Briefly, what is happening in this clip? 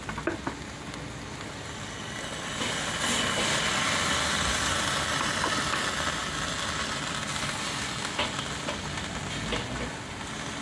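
Barbecue-sauced chicken drumsticks sizzling faintly on the hot grate of a Weber charcoal kettle grill.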